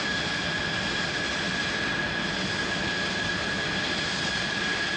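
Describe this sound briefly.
Mitsubishi F-2 fighters' F110 turbofan engines idling on the ground after start-up: a steady high whine over a broad rushing roar, holding level throughout.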